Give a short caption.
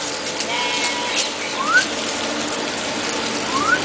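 Goats and sheep of a grazing flock bleating now and then.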